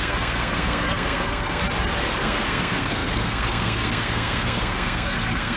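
A 1990 Amada RG 35 press brake standing powered up and idle, its motor giving a steady low hum under an even hiss.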